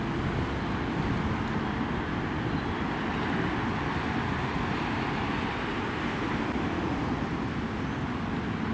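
Steady city street traffic noise: cars driving past as an electric tram rolls slowly toward the corner.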